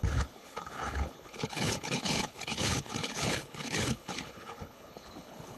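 A wooden stick scraping and sweeping loose dry soil across a dirt floor in a quick run of rough strokes. The strokes are loudest about one and a half to three and a half seconds in, then die away.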